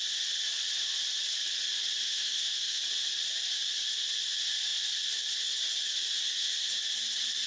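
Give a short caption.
Steady, high-pitched chorus of insects droning without a break.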